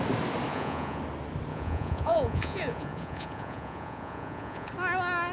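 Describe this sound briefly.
Cars passing on the road, tyre and engine noise swelling and fading.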